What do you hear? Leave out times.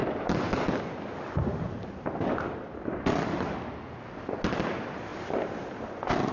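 Fireworks going off in an irregular volley: about a dozen sharp bangs from shots launching and bursting, some in quick pairs, each ringing out briefly, with a constant hiss between them.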